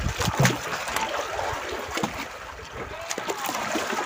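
Sea water lapping and sloshing against the hull of an outrigger fishing boat, with a few light knocks.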